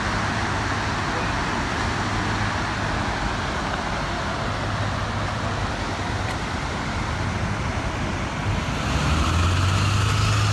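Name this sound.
ambient noise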